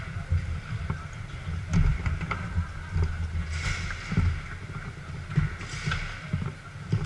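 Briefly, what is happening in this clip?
Garlando foosball table in play: irregular sharp knocks and clacks of the ball and rods, with a low rumble of the table, and hall chatter behind.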